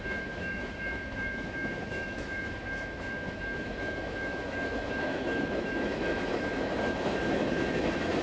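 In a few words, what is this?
train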